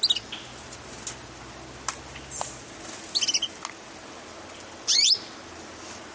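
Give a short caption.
Young Russian canaries giving short chirp calls, each a quick high note sweeping down in pitch, four in all.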